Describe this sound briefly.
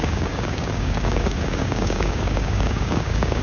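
Heavy rain falling steadily, splashing on car bodies and pavement, with a low rumble underneath at times.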